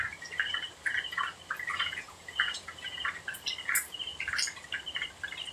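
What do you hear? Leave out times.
Night chorus of many small calling animals: rapid, overlapping short plinking calls at two steady pitches.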